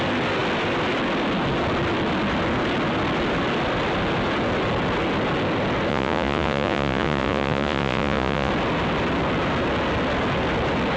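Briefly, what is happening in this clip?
Motorcycle engine running while riding, heard through a loud, steady rush of wind over the onboard microphone; a faint engine note drifts slowly up and down in pitch.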